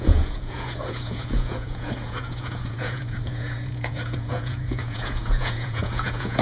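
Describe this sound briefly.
A golden retriever and a puppy panting as they nose and paw at cargo shorts with a tennis ball velcroed to them.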